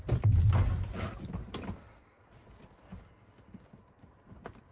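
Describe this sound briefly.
Knocking, clattering and rustling as a black fabric suitcase is hauled out of a cluttered closet, bumping against boxes and picture frames. The noise comes in two bouts.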